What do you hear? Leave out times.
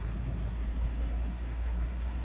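Cabin noise of a moving car: a steady low engine and road rumble with tyre noise on a wet concrete road.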